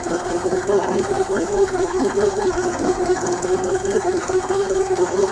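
Elna eXperience 450 computerized sewing machine stitching a decorative pattern stitch at steady speed: an even motor hum with a slight waver, running fairly quietly and smoothly, without vibration.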